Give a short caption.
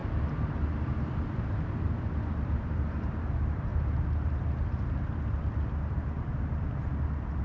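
Low, steady rumble of distant engines.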